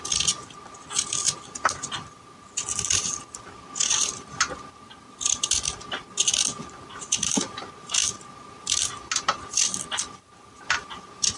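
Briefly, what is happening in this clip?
Small knife scraping and peeling the skin off a fresh dandelion root.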